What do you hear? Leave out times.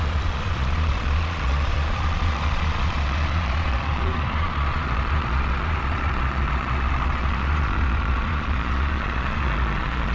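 John Deere 820's three-cylinder 2.5-litre diesel engine running steadily as the tractor pulls a two-furrow mounted plough, a continuous low rumble.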